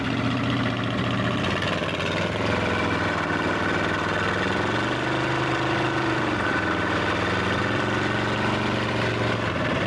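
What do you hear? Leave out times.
Engine of a 1947 Sudlow 14-foot hydroplane running on its trailer at a steady idle.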